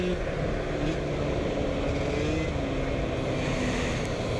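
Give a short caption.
TPR 86cc big-bore scooter engine at full throttle, holding a steady high-pitched drone near 11,000 rpm while the CVT, set up with 8-gram sliders, shifts up under load.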